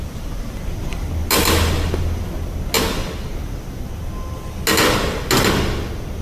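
Four short, sharp knocks and slaps, about one, two and a half, four and a half and five seconds in: hands and feet being planted on a turf gym floor and a flat bench while setting up and starting decline push-ups.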